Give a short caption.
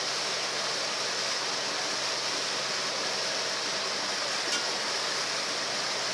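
Steady rush of churning wake water behind a moving ferry, with the ferry's engine humming low underneath.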